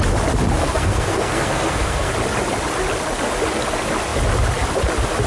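Creek water running over rocks as a steady rushing, with uneven low rumbles of wind on the microphone.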